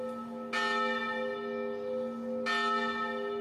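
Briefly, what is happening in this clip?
Church bells, a set cast by Broili in 1921, swung in the Friulian 'a slancio' style.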